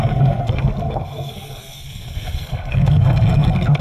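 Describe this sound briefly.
Scuba regulator exhaust bubbles from a diver breathing underwater.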